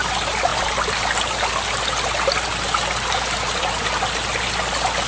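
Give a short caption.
Aquarium water trickling and splashing steadily, as from a filter outflow, without pause.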